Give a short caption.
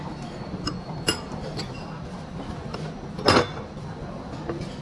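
Metal serving spoons clinking against ceramic condiment bowls as toppings are spooned onto a bowl of noodles: a dozen or so scattered light clinks.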